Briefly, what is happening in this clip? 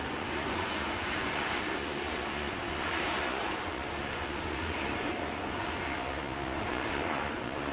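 Boeing 747 freighter's jet engines at take-off power during the take-off roll: a loud, steady engine noise with a high whine that slowly falls in pitch as the aircraft moves past.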